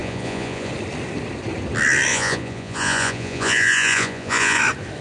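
Hooded crow cawing four times in quick succession, harsh calls each about half a second long, beginning about two seconds in.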